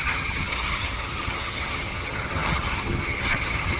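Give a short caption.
Steady rush of water and wind as a kitesurf board skims across the sea, heard through a chest-mounted GoPro.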